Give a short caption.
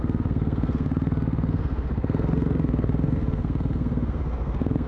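Motorcycle engine running as the bike rides along in traffic, heard from on the bike itself.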